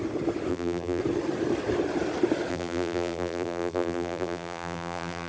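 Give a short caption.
Sea waves washing up on a sandy beach.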